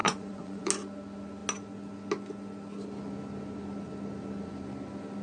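Four sharp clicks, about two-thirds of a second apart, in the first half, over a steady low hum.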